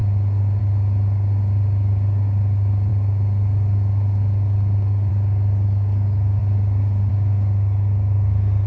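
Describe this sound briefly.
Huatalehon K18 mini OCA vacuum laminating machine running a lamination cycle on a phone screen, giving a steady low hum at an even level.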